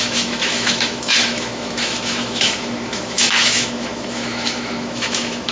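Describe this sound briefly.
Chef's knife cutting down between the rib bones of a grilled rack of lamb on a foam plate: short crunching, scraping cuts with a few sharp clicks.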